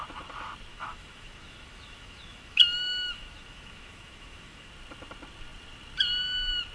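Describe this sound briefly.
Black woodpecker calling.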